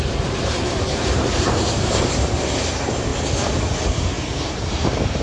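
Boeing 737-800 airliner passing low overhead on approach with its landing gear down, its two CFM56-7B turbofan engines giving a steady jet noise.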